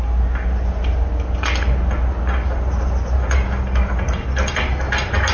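Small metal parts handled on a steel bench: scattered faint clicks and taps of brass fittings and a small steel plate, a few early and more in a quick run in the second half, over a steady low hum.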